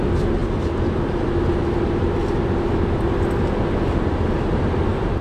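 Steady low rumble of a running motor with a constant hum, cutting off suddenly near the end.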